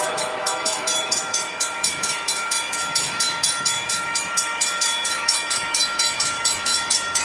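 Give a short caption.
Air horn on a Coaster commuter train's cab car, sounding a series of chord blasts as the train approaches.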